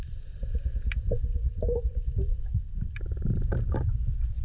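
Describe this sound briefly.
Underwater sound picked up by a diver's camera: a steady low rumble of moving water, broken by three brief, louder rushing bursts.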